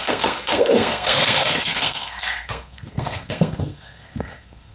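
Cardboard craft box being handled and tipped, its card pieces and plastic stands sliding and knocking out, with rustling and light clicks. Loudest about one and a half seconds in, then it dies away to near silence near the end.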